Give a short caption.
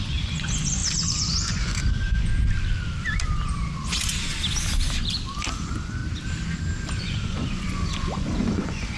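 A faint siren wailing.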